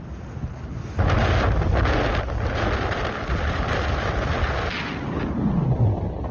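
Wind buffeting the microphone on a moving motorboat, over the rush of the boat's engine and water. The buffeting jumps up sharply about a second in and eases off about five seconds in.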